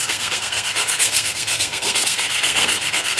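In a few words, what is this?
sandpaper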